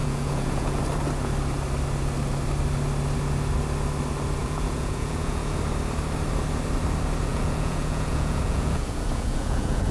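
BMW G 310 GS single-cylinder engine running at a steady pace in a low gear while riding on gravel, over a constant rush of wind and tyre noise. The engine note falls away near the end.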